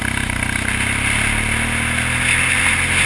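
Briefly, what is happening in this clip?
BMW R1200GS boxer-twin engine running at road speed under a steady rush of wind.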